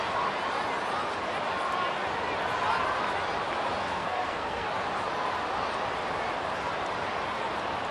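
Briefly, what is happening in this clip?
Ballpark crowd noise: a steady hubbub of many indistinct distant voices, with no commentary over it.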